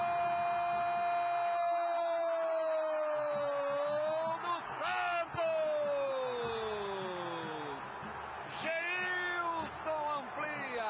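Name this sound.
commentator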